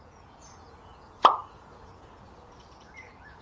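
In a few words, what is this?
pop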